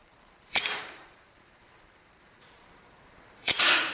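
Two PCP air rifle shots about three seconds apart, each a sharp crack with a short fading tail; the second comes as a quick double crack.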